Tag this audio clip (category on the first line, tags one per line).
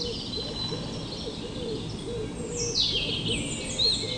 Soundscapes > Nature
natural-soundscape
data-to-sound
raspberry-pi
modified-soundscape
nature
alice-holt-forest
Dendrophone
sound-installation
field-recording
phenological-recording
weather-data
artistic-intervention
soundscape